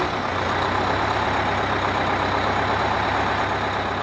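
A heavy vehicle's engine running steadily with a low hum, fading out near the end.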